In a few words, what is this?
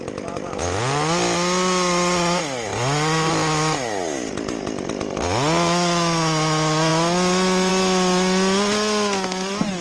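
chainsaw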